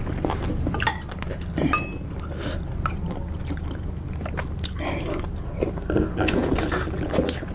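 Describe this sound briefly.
Close-miked eating: chewing and biting into large beef meatballs (bakso), with scattered clinks of metal spoons against ceramic bowls and sips of broth from a spoon.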